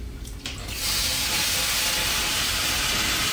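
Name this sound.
steam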